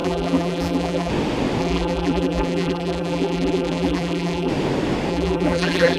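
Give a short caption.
Steady rush of flowing river water.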